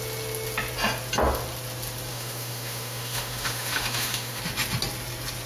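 Pancakes frying in ghee in a stainless steel skillet, a steady sizzle. A couple of clattering knocks from crockery come about a second and a half to one and a half seconds in, and light scrapes and taps from a spatula in the pan follow later.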